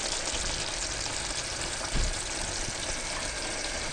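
Thick fish curry simmering in a clay pot on the stove, a steady sizzling crackle of small bubbles. A dull low thump about two seconds in.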